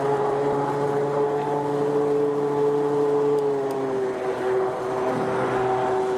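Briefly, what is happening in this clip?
Stainless steel immersion (stick) blender running in a jug of gelato base and powder.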